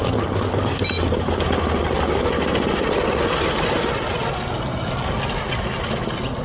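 RC crawler truck's 38-turn brushed motor and geared drivetrain running under load as it climbs over rocks. A sharp click comes about half a second in. A fast chatter builds to its loudest one and a half to two and a half seconds in, then eases off.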